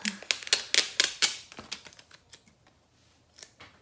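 Sticker label being picked at and peeled off, a stubborn label that does not come away easily: a quick run of sharp, crackly ticks for about two seconds, then only a few faint handling ticks.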